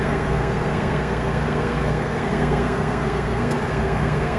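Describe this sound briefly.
Ship's engine-room machinery running steadily: a loud, even drone with a constant low hum underneath.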